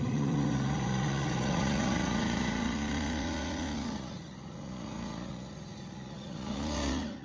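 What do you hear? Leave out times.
Drag-race car engines: a V8 revving up and down.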